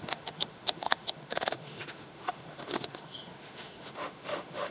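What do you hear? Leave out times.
A long metal spoon stirring sliced ginger in a plastic jar: rapid scratching and clicking of the spoon against the plastic and the ginger pieces. Later the jar's plastic screw lid is put on.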